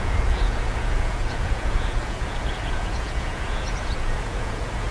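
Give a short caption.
Distant freight train of open wagons rolling away along the line: a steady low rumble that slowly eases off.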